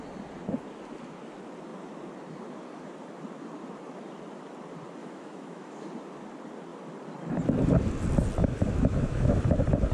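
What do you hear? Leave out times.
Steady rush of flowing river water.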